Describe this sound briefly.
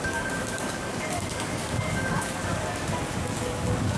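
Heavy rain pouring down over an elevated railway station while a Hanshin train passes through at speed.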